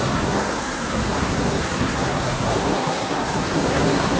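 Steady rush of airflow over an onboard camera's microphone on the GL-10 Greased Lightning tilt-wing drone in forward flight: an even, loud noise with no clear engine or propeller tone.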